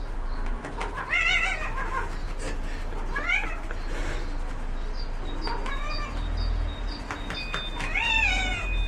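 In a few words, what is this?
cat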